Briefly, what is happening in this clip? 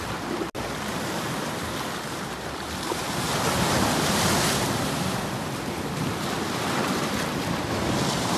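Sea waves breaking and washing over shoreline rocks.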